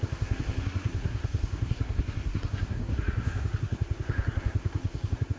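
A small engine idling with an even, rapid low pulse of roughly eight to ten beats a second. A couple of faint short chirps sound about halfway through.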